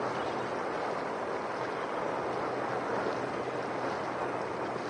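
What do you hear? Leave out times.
Steady rush of wind and choppy water with a faint, even engine hum from a boat under way.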